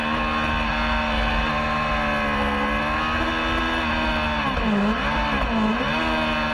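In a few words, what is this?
motorcycle engine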